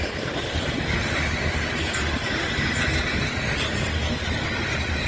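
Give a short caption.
Covered hopper cars of a CN freight train rolling past, their steel wheels making a steady rumble and clicking over the rail joints.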